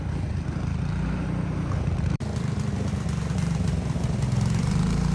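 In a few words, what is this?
engine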